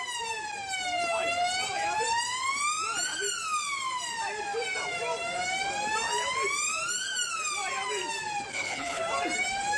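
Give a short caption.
Emergency-vehicle siren wailing.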